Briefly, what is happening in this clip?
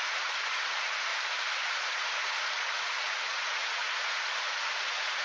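Water spilling over a low wooden weir across a small river and splashing into the pool below: a steady rushing hiss that holds even throughout.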